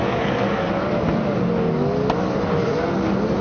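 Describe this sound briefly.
A pack of winged sprint cars' V8 engines running together on track: a steady, loud drone with several engine pitches rising and falling over one another as the cars speed up and back off.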